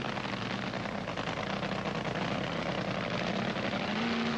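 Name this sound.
race car engine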